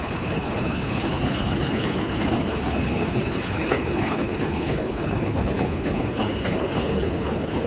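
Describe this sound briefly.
R160 subway train running into an elevated station and passing close by.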